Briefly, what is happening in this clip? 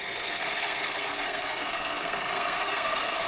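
Freshly sharpened bowl gouge cutting the inside of a wooden bowl spinning on a wood lathe: a steady hissing cut over the lathe's hum.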